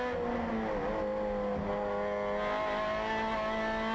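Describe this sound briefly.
2008 Honda Civic Si's 2.0-litre four-cylinder engine heard from inside the cabin, running hard under load.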